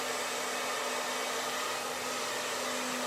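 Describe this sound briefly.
Handheld hair dryer blowing steadily on wet gouache paint, an even rush of air with a steady motor hum beneath it.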